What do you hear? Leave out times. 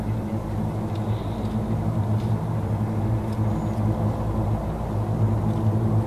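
A steady low drone made of a few stacked tones, like an engine running.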